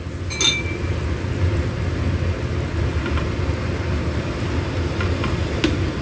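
A metal ladle stirring soup in a stainless steel pot, with one clear ringing clink against the pot about half a second in and fainter scrapes after, over a steady low rumble.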